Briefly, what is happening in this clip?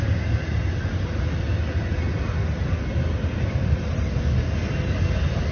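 Union Pacific double-stack intermodal freight train passing at speed, its wheels running steadily over the rails.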